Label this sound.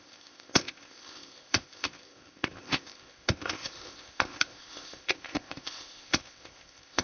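hoe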